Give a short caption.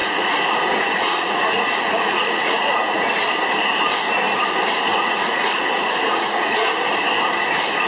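A 300 hp Miller Improved stationary gas engine running.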